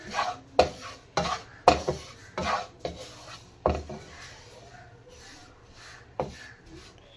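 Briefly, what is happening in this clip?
Wooden spatula scraping and knocking against a nonstick pan while gram flour roasting in ghee is stirred.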